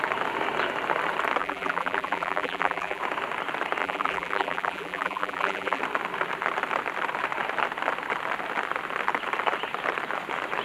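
Steady, dense patter of rain on a surface, a crackle of many fine ticks with no single loud strike.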